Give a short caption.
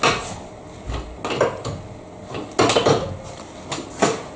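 Irregular clinks and knocks of hard objects being handled, about ten separate strikes.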